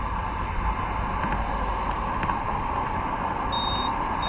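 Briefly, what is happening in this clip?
A motorcycle being ridden on the road.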